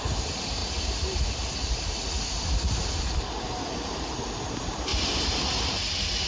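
Steam hissing from a GWR steam locomotive, growing louder about four and a half seconds in, over a low rumble.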